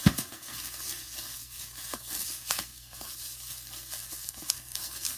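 Bubble wrap crinkling and rustling as it is handled, in irregular crackles, with a thump just after the start.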